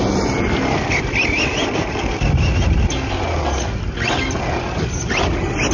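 Brushless electric motor of a Redcat Volcano EPX PRO RC monster truck whining quickly up in pitch twice as the throttle is punched, over tyre and drivetrain noise. A loud low rumble comes about halfway through.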